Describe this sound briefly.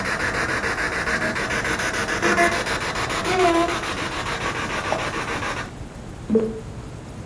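Spirit box sweeping rapidly through radio stations: a steady, choppy hiss of static with brief snatches of broadcast sound.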